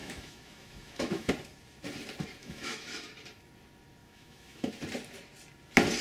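Cardboard model kit boxes being handled and shifted about, giving scattered knocks and rustles, with a louder knock a little before the end.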